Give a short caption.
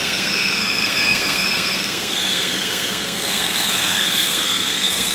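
Large diesel generator set running steadily, a loud mechanical drone with a high-pitched whine on top that shifts in pitch a few times.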